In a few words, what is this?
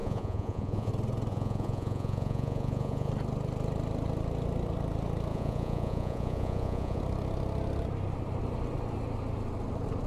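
kart engine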